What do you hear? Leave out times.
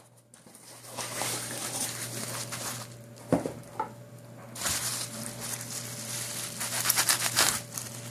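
Bubble wrap crinkling and crackling as it is cut open and handled, with irregular sharp pops and rustles.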